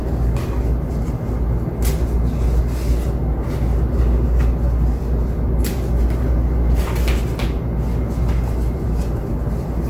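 Scissors snipping through wired ribbon ends: a handful of short, sharp snips spread through, over a low steady hum.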